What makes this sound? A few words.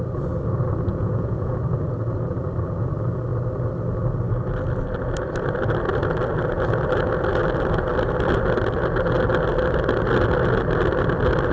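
bicycle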